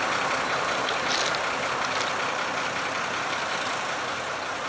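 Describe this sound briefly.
Heavy diesel engines of a mobile crane and a heavy haulage truck running steadily while a locomotive hangs from the crane during the lift.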